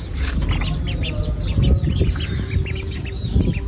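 Chicks peeping over and over in short, quick high calls. Low knocks and handling noise come from the wooden cage, loudest about two seconds in.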